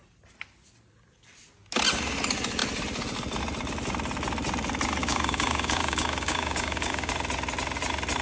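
Beta 300RR two-stroke single-cylinder dirt-bike engine. It comes on suddenly about one and a half seconds in and then idles steadily.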